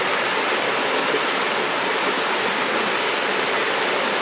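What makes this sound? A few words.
rushing ambience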